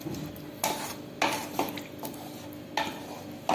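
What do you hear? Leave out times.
A spatula stirring a thin egg curry in a non-stick kadai, with about eight sharp taps of the spatula against the pan, irregularly spaced, between soft scrapes and sloshes.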